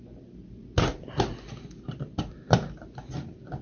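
Plastic LEGO parts clicking and knocking as the cherry-picker boom arm is handled: a handful of sharp, separate clicks, the loudest about a second in and again near three seconds.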